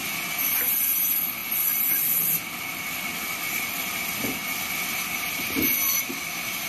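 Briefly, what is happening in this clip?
Large vertical band saw running and cutting through a gnarled chunk of wood: a steady high whine under a hiss that swells in bursts as the blade bites.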